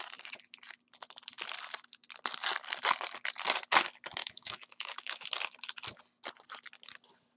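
Foil wrapper of a Bowman Chrome trading-card pack crinkling and tearing as it is opened by hand, in irregular crackles that are thickest in the middle. A few light clicks of cards being handled come at the start.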